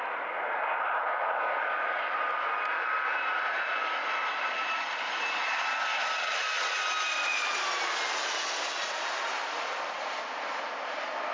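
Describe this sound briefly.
Boeing 757-200's twin turbofan engines on final approach, a jet roar with a steady whine that grows louder as the airliner passes low overhead. The whine drops in pitch as it goes by, and the roar fades as the plane heads down toward the runway.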